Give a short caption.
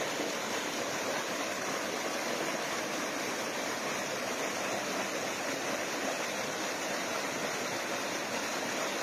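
Water rushing steadily over rocks in a waterfall cascade, an even, unbroken rush.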